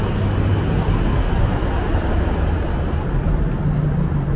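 Steady city traffic noise with a low engine hum; the high hiss thins out about three seconds in.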